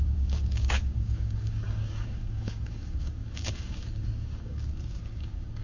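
Disposable diaper rustling and crackling as it is fastened on a baby monkey, with a couple of sharper crinkles about one and three-and-a-half seconds in, over a low steady hum.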